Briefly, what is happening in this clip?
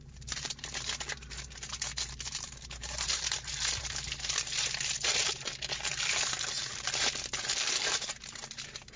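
Cellophane wrapper around a stack of trading cards crinkling and tearing as it is pulled open by hand, in bursts with a few sharp clicks.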